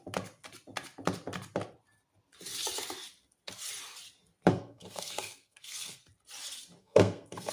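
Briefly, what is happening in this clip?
Wire whisk beating thick chocolate cupcake batter in a bowl: quick, irregular strokes scraping and clicking against the bowl, with a few louder knocks and brief pauses.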